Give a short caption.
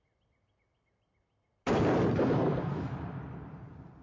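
A few light handling clicks.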